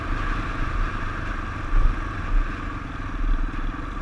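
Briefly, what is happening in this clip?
Honda XR350 dirt bike's single-cylinder four-stroke engine running under load on a dirt road.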